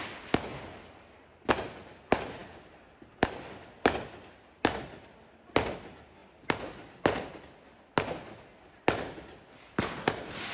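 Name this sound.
fireworks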